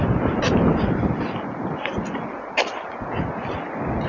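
Wind buffeting the camera microphone, an uneven rumbling gust noise with a couple of short clicks.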